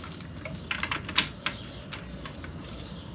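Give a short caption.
Hand ratchet clicking in short runs with metal tools clinking, as the injector hold-down bolts are turned a little at a time. The clicks come irregularly.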